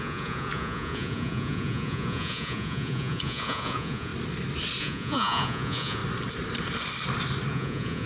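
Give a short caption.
Someone eating kalguksu noodles with chopsticks.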